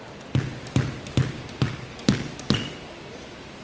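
A squash ball bounced on the wooden court floor six times at a steady pace, a little over two bounces a second, as the server readies to serve.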